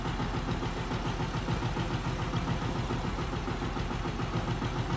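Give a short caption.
A boat's engine idling steadily with a low, even hum.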